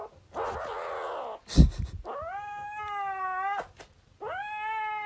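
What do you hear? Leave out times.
Grey kitten meowing in three long, drawn-out calls, the first falling in pitch.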